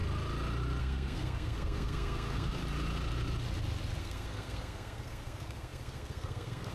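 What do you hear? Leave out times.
Road traffic in a jam: a steady, loud low engine rumble under a noisy wash of street sound.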